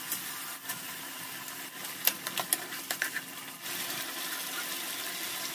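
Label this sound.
boiling liquid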